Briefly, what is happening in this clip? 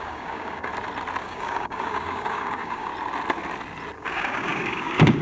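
Skateboard wheels rolling on rough asphalt, a steady rolling rush that grows louder as the board comes closer.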